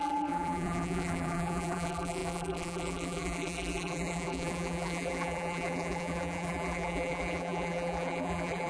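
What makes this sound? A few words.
train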